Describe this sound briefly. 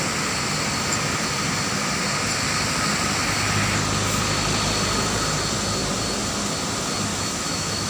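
Steady street traffic noise.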